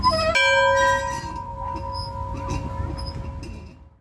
Sound effects > Objects / House appliances
BELLLrg-Samsung Galaxy Smartphone, CU Rope Hung Bell, Ringing Nicholas Judy TDC
A rope hung bell ringing. Recorded at Luray Valley Museums and Gardens.
hung, Phone-recording, ring